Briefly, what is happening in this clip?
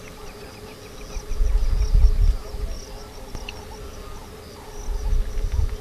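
Steady chorus of buzzing, chirring insects over a constant low drone.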